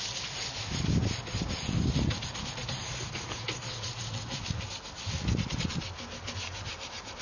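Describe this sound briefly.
Stiff hand scrub brush scrubbing a wet, freshly sanded concrete countertop to wash off the concrete dust.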